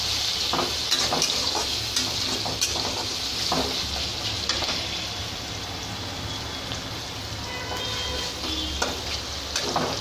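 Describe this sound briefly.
Chopped onions and green chillies sizzling as they fry in hot oil in a wide metal kadai, with a metal spatula scraping and clicking against the pan as they are stirred.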